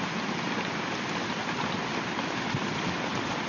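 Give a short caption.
Steady rain falling, with an occasional sharper tick.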